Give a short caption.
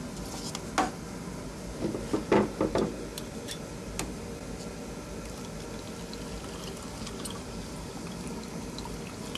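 A bottle and glass clink and knock now and then as a drink is poured.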